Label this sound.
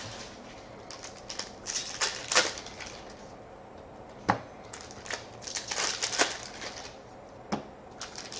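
card pack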